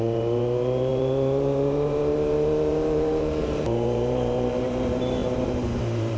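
Kawasaki Z900 inline-four engine and exhaust, loud, running at high revs under way, the note climbing slowly. About four seconds in it breaks off abruptly and picks up again at a similar steady pitch that eases slightly near the end.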